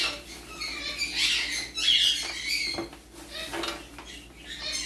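Pet parrots, conures and a ringneck parakeet, squawking and chirping in repeated short, high-pitched calls, with a light knock about two and a half seconds in.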